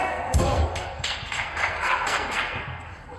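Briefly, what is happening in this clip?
A football being kicked on an indoor pitch: sharp thuds.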